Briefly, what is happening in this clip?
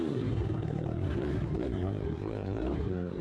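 Honda CRF150R's four-stroke single-cylinder engine revved hard while the dirt bike is ridden in tight circles on a cold engine, its pitch rising and falling.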